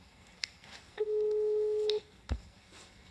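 Telephone ringback tone of an outgoing call played through a phone's speaker: one steady beep about a second long, meaning the number is ringing and has not yet been answered. A couple of faint clicks come before and after it.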